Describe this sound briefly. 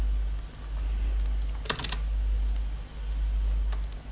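Computer keyboard and mouse clicks as a value is typed into a field.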